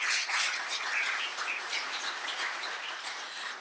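Congregation applauding, a dense steady clapping with a little laughter near the start, easing off slightly toward the end.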